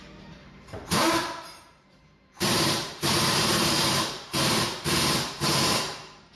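Air-powered workshop tool run in short trigger bursts: one about half a second in, then five more in quick succession, each a loud hissing rattle. It fits work on the car's wheel and suspension in a tyre shop.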